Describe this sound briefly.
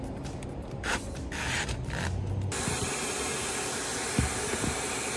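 A vacuum cleaner hose runs steadily, sucking broken window glass out of a car's leather seats.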